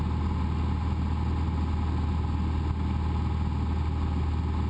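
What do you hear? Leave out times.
Cessna 172's piston engine and propeller droning steadily in level flight, heard from inside the cockpit.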